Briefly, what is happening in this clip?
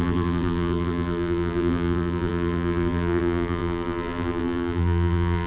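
Engine of a high-pressure drain jetting machine running steadily while jetting.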